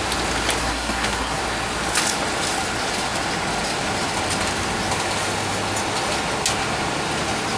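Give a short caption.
Inside a 2002 MCI D4000 coach bus under way: the Detroit Diesel Series 60 engine runs with a low rumble that rises and falls with load and gear, over steady road noise. A faint steady whine sits above it, with scattered small clicks and rattles from the cabin.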